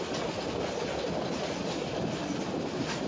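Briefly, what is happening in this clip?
Train running on metre-gauge track: a steady rumble of rolling wagons with the clickety-clack of wheels over rail joints.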